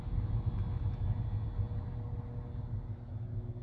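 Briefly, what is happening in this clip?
IVT Air X 90 air-source heat pump outdoor unit running under full load.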